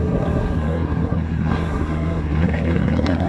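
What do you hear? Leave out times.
Yamaha sport motorcycle's engine heard from the rider's seat, pulling away and accelerating through the gears. The engine note rises with the revs and drops back at each gear change or when easing off, several times over.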